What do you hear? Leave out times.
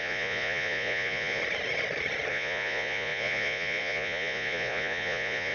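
Battery-powered ride-on toy car driving without a break: its electric gear motors whine steadily and its plastic wheels rattle over rough pavement. The car feels weighed down by a heavy load.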